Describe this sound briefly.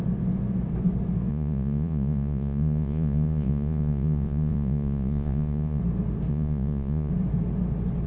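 Mercedes-Benz O 530 G Citaro articulated city bus running with its diesel engine and Voith automatic gearbox.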